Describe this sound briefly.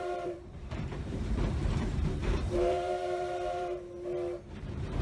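Steam locomotive chime whistle blown from the cab by its pull cord.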